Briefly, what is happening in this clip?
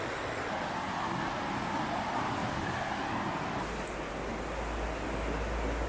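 Fast, shallow river rushing over rocky rapids, a steady wash of water noise.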